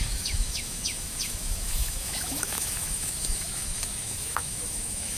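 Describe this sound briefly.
Rural outdoor ambience.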